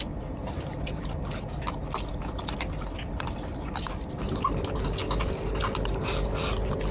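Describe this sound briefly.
Eating sounds: chopsticks clicking and tapping against ceramic rice bowls and the serving dish, with chewing of stir-fried squid and bell pepper and rice. The clicks are scattered and irregular.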